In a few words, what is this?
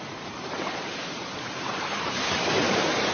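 ocean waves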